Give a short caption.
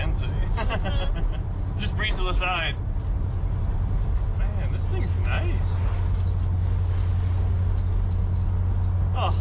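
A 1968 Plymouth Satellite's V8, heard from inside the cabin, pulls up through the gears.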